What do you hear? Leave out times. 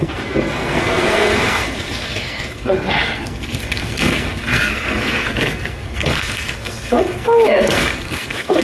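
Large scissors snipping through black plastic wrapping on a big cardboard parcel.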